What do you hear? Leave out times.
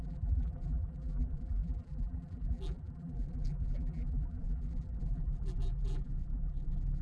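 Steady low rumble of road and engine noise inside a car moving through dense city traffic, with several short horn toots from the surrounding cars and motorbikes.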